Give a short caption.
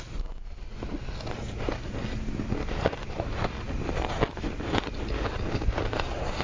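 Close-miked crunching of crushed ice as it is bitten and chewed, a dense run of crisp, irregular crackles, with a metal spoon scraping and digging through the ice in a steel pot.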